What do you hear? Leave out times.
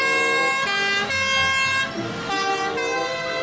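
Fire engine's two-tone siren sounding.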